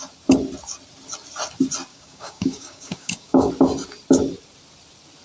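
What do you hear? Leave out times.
Marker pen writing by hand.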